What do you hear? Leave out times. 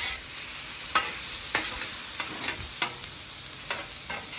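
Shrimp and fried rice sizzling on a hot steel Blackstone flat-top griddle while a metal spatula scrapes, chops and tosses them across the cooktop in repeated short strokes.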